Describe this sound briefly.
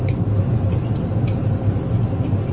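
Close mouth sounds of chewing a bite of bacon cheeseburger: small wet clicks at irregular intervals, over a steady low hum.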